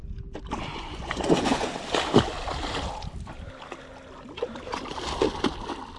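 A hooked barramundi thrashing and splashing at the water's surface beside the boat during the fight. There are several sharp splashes about two seconds in, and smaller ones a couple of seconds later.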